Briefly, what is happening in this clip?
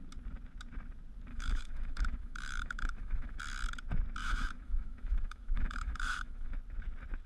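Heavy conventional fishing reel ratcheting and clicking in irregular runs while a hooked fish pulls on the line, over a steady low rumble of wind and handling noise on the microphone.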